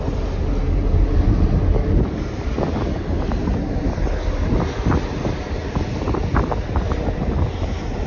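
Wind buffeting the microphone on a moving ferry's open deck, a steady low rumble, with the rush of water churning along the ship's hull below.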